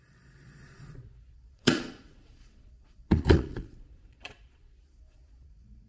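Things being handled in a small room: a soft rustle, then a sharp knock about two seconds in, a louder double clatter about a second and a half later, and a light click.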